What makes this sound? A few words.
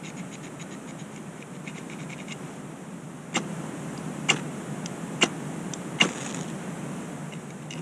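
knife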